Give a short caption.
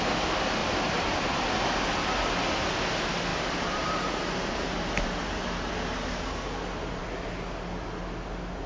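Steady hiss with a faint low hum.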